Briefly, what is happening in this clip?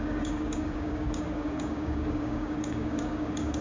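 Computer mouse button clicking about a dozen times at irregular intervals, sharp and light, as strokes are drawn on screen. A faint steady hum runs underneath.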